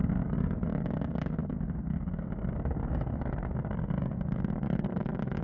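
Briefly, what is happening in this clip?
Falcon 9 rocket's first-stage engines during ascent.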